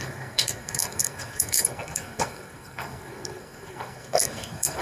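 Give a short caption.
Hands picking over a heap of kachnar (Bauhinia) flower buds, snapping off stalks.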